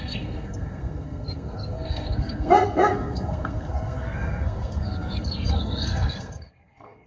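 Steady low outdoor rumble with faint high chirps, broken about two and a half seconds in by two short, loud, pitched sounds in quick succession.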